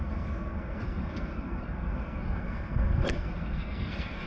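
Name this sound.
wind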